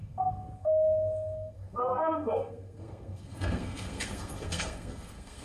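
Mitsubishi ACCEL elevator's arrival signal: a brief higher chime tone, then a longer lower one, followed by a short recorded voice announcement. The car doors then slide open, and another brief announcement starts near the end.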